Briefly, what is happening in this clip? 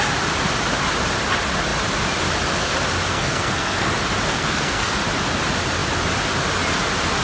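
Steady rush of whitewater pouring over the Eisbach's standing river wave, a constant even roar of churning water.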